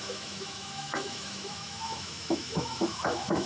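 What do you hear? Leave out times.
Spreader scraping body filler onto a car body panel in short strokes.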